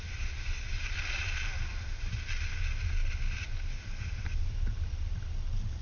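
Cross-country skis swishing and scraping over a snow track, with a few short clicks and a steady low rumble of wind on the camera microphone.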